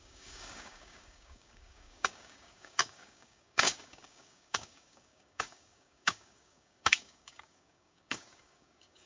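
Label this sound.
machete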